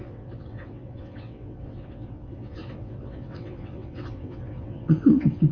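Two people chewing soft burgers, with faint wet mouth clicks and smacks. Near the end there is a short closed-mouth hum, the loudest sound here.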